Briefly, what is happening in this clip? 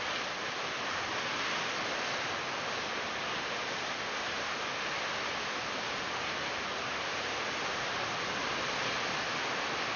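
Heavy storm surf breaking, a steady roar without distinct single crashes.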